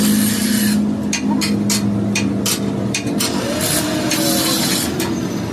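Ratchet wrench tightening bolts on a steel tractor blade: a rasp of fast ratchet clicks, then separate clicks about three or four a second, with another rasp around two-thirds through. A low steady hum runs underneath.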